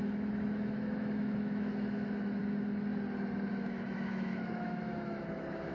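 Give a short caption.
Forklift engine running under load as it carries a pallet.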